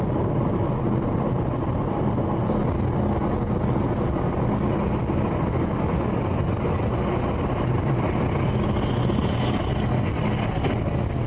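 Steady engine and road noise of a moving car, with no sharp knock or impact.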